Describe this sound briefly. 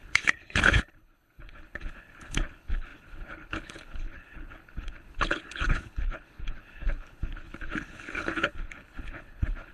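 Footsteps of a runner crashing through forest undergrowth, with branches and leaves swishing and scraping against clothing and the camera.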